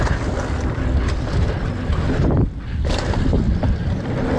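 Wind buffeting a helmet camera's microphone as a mountain bike rolls fast down a dirt trail, with a steady low tyre and trail rumble. A couple of sharp knocks come about halfway through as the bike hits bumps.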